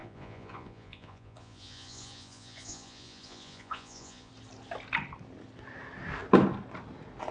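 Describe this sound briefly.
Soft wheel brush scrubbing a wet wheel barrel with plain water: spells of bristle swishing.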